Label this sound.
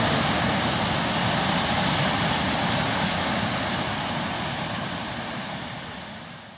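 waterfall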